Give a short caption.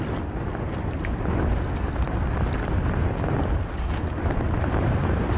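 Wind buffeting the microphone in a steady low rumble over sea noise around a small boat, with a few faint light clicks as the nylon gill net is hauled in over the side.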